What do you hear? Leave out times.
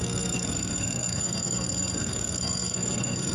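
Steady, high-pitched whine of a navigation lock's gate machinery while the steel miter gates swing open, holding several pitches at once, over a faint murmur of distant voices.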